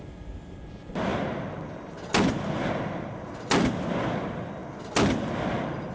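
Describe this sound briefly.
Shipboard gun firing single rounds at a target on the water.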